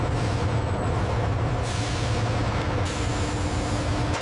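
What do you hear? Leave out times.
Loud factory-floor machinery noise: a steady low hum under a wide hiss that cuts in and out abruptly several times, like bursts of compressed air.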